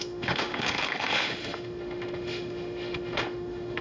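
Crinkling of a plastic pouch and clicking of plastic measuring spoons as sugar is scooped out. The handling is busiest in the first second and a half, then a couple of light clicks follow, over a steady low hum.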